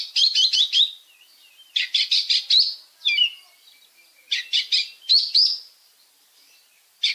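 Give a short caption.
Oriental magpie-robin singing.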